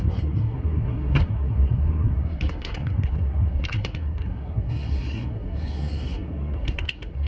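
Aerosol spray-paint can hissing in one burst of about a second and a half past the middle, among scattered sharp clicks and a steady low rumble.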